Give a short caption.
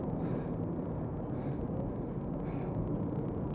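Heavy storm wind and vehicle road noise heard from inside the cabin while driving through a gustnado, with scattered sharp ticks of wind-blown material striking the vehicle.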